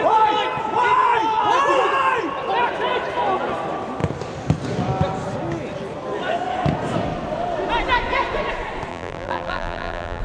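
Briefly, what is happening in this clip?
Footballers shouting and calling to each other on the pitch with no crowd noise, broken by the thuds of the ball being kicked.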